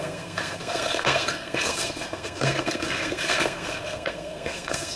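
Cardboard product box handled and opened by hand: faint scraping and rustling of card, with two sharp taps about a second and a half apart.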